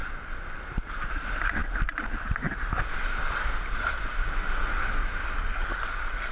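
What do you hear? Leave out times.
Wind buffeting the microphone over water rushing and splashing along a sailing trimaran's hull and float as it runs through choppy seas.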